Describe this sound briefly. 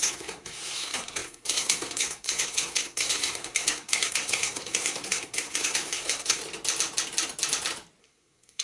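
1959 Remington Quiet-Riter Eleven portable typewriter being typed on steadily.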